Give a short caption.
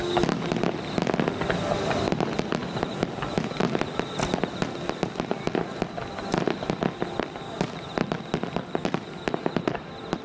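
Fireworks barrage of a Japanese star mine, heard from far off.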